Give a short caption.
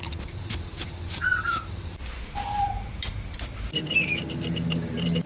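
Screwdriver working the screws in the metal frame of a Yamaha NS-1000M beryllium dome driver.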